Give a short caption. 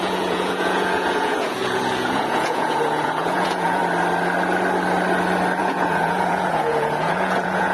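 JCB backhoe loader's diesel engine running under work while digging and pushing through mud, its note dipping briefly several times as it takes load.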